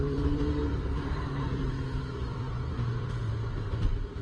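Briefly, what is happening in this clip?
Honda CB400 Super Four's inline-four engine running while ridden, with road and wind noise.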